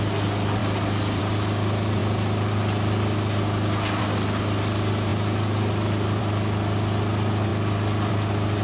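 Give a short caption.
A multi-purpose chopper-shredder running steadily, with a constant low drone and a few steady higher tones from its motor and spinning rotor.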